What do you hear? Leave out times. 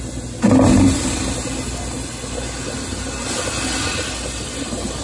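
Butter dropping into a hot aluminum stockpot and sizzling.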